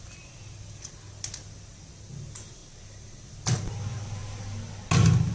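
Light clicks of crab shell and a thin metal pick being handled over a stainless steel sink, then two louder knocks of crab pieces against a steel bowl, about three and a half seconds in and near the end, each followed by a low rumbling for about a second.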